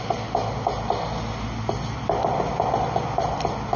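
Marker pen on a whiteboard: a run of short squeaky strokes as dashes and small marks are drawn, a few a second, coming closest together past the middle.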